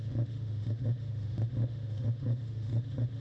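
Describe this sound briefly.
Truck diesel engine running steadily at one constant speed, heard close to its side-exit exhaust pipe, without revving up or down.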